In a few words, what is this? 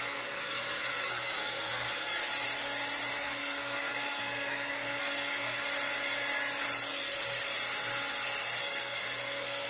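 hair dryer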